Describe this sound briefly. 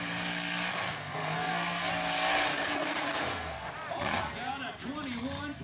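Big-block mega truck engines revving hard on a dirt race course, the pitch climbing and falling as the throttle opens and closes.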